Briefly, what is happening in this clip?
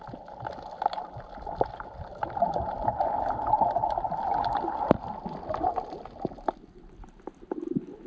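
Muffled underwater sound picked up by a snorkeler's camera: water gurgling, with many sharp clicks and crackles scattered throughout.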